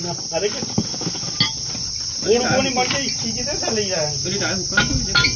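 A steady high-pitched chorus of crickets, over which an inner tube is being pulled by hand out of a worn tractor trolley tyre, with rubber handling noises and a few sharp clinks, the loudest about five seconds in.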